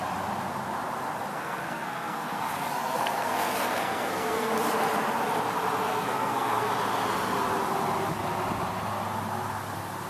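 Steady background rumble of road traffic, swelling about halfway through and easing near the end.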